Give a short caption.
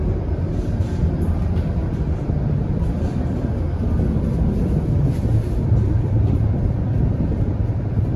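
Cabin sound of a Scania K230UB city bus with its five-cylinder diesel engine running under way.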